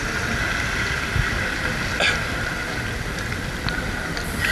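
Small waves lapping against a camera held at the water's surface: a faint steady hiss with one sharp slap about two seconds in and a couple of softer knocks.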